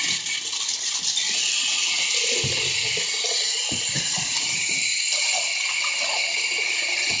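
Water running steadily from a bathtub tap, with a couple of dull knocks around the middle.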